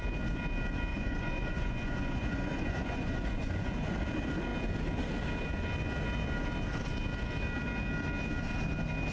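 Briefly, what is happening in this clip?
Double-stack intermodal container freight train rolling steadily through a grade crossing, a continuous rumble and clatter of wheels on rail. Steady high ringing tones from the crossing's warning bell sound over it throughout.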